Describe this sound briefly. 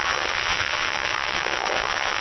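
Water gushing steadily from a hose, spraying across a concrete yard and onto garden plants.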